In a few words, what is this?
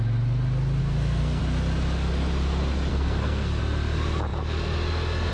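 ATV engine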